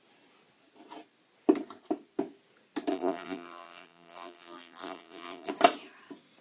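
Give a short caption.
Plastic model horses being handled and moved by hand, giving a scatter of light clicks, knocks and rubbing sounds, with soft whispering in places.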